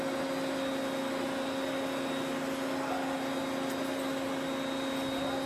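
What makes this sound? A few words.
machine hum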